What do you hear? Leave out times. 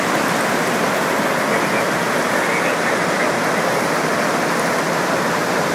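Steady rushing of a fast-flowing river in flood.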